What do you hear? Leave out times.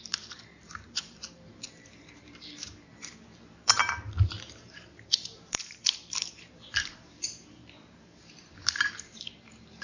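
Clear slime with yellow beads squelching and crackling as it is squeezed out of a plastic bottle onto a glass plate. In the later part come a run of sharp scissor snips as the slime is cut.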